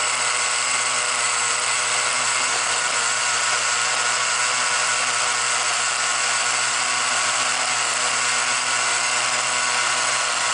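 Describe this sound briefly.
Small nitro glow engine of a Tamiya TGX 1/8 RC car running steadily on a stand, wheels off the ground, with a high buzzing whine.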